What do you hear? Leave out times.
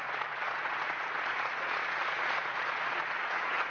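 Large audience applauding steadily, with a faint low hum underneath.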